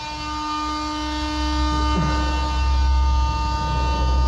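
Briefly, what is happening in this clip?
Small cordless rotary grinding tool running with a steady whine.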